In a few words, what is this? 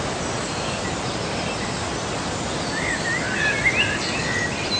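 bird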